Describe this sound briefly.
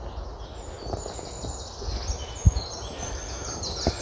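Woodland birds singing in short high chirps and trills, over a low rumble of walking and camera handling.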